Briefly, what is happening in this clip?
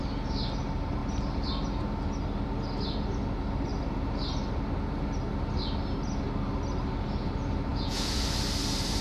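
CSR SDA4 diesel-electric locomotive idling with a steady hum.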